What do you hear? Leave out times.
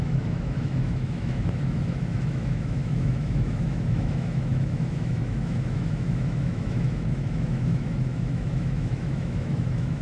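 Steady, loud low drone of a ship's engine, with faint higher hum tones over it.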